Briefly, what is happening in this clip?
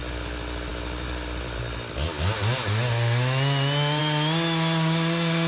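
Stihl MS 660 two-stroke chainsaw with a 32-inch bar idling low.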